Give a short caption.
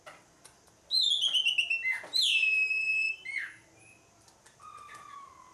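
Asian pied starling (jalak suren) singing.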